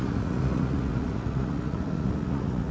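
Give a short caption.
Adventure motorcycle engine pulling on the throttle along a gravel road.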